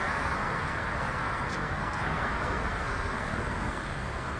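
Steady roar of storm surf breaking on the shore, an even rushing noise with a low rumble underneath.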